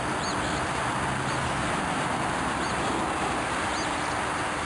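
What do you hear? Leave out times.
Outdoor woodland ambience: faint, short bird chirps come and go over a steady hiss and a low hum.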